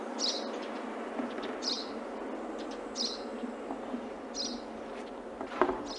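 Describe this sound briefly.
Night nature ambience.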